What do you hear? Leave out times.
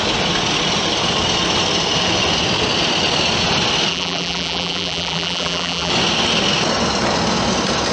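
OO gauge model diesel locomotives running, their DCC sound decoders playing diesel engine sound through small onboard speakers, mixed with the hiss of model wheels and motors on the track.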